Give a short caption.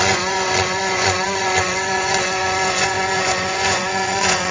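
Aluminium MIG welding arc burning continuously.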